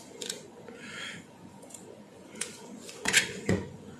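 Light clicks and snaps of a hand tool's jaws working at a small shorted, burnt metal oxide varistor (MOV). A sharper cluster of snaps comes a little past three seconds in.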